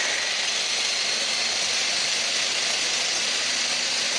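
Hand blender motor running steadily on its mini chopper attachment, the blades chopping parsley, garlic and anchovies in the bowl: an even, loud whirring that does not change.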